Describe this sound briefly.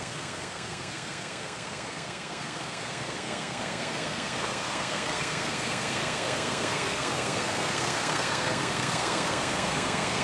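Steady outdoor background noise.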